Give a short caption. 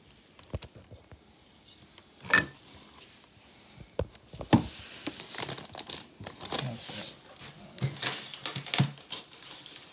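Plastic shipping bag and plastic wrap being handled and pulled off a styrofoam shipping box: irregular crinkling and tearing rustles.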